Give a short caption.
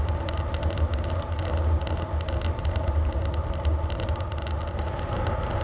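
Road bike riding at speed, heard through a camera microphone: steady wind rumble and tyre-on-road noise with small scattered rattles.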